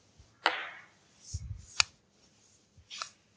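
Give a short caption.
Whiteboard duster wiping marker writing off the board.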